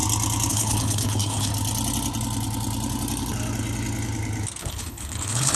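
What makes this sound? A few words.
drag racing vehicle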